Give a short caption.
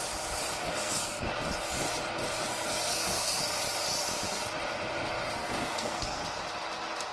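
Wooden charpai leg spinning on a wood lathe while a hand presses abrasive against it, a steady dense rubbing as the turned leg is sanded smooth, over the lathe motor's steady hum.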